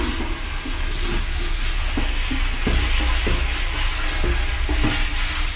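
Water spraying from a hose nozzle into the open stainless-steel still boiler to rinse it out: a steady hiss that starts suddenly, with a few soft knocks.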